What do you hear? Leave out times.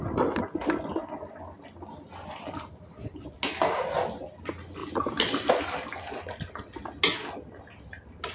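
Chicken biryani rice boiling in water in a large pot while it is stirred with a ladle.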